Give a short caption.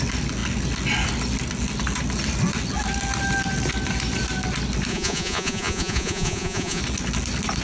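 Deer fawn sucking on a rubber bottle nipple, a run of quick wet clicks and smacks.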